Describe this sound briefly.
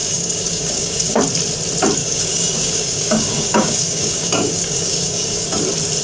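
Sliced red onions sizzling steadily in a nonstick frying pan. A wooden spatula stirs them, scraping and knocking against the pan now and then, mostly in the first two-thirds.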